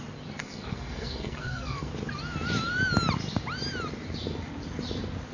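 Two-day-old kittens mewing: starting about a second in, four short, high, squeaky mews, each rising and then falling in pitch.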